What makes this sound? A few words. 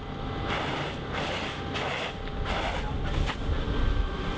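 fire hose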